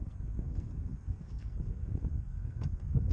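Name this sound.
wind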